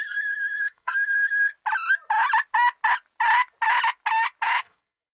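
Junglefowl hen calling, a lure call used to draw wild junglefowl cocks: two long drawn-out notes, the first rising in pitch, then a quick run of about eight short notes that stops about five seconds in.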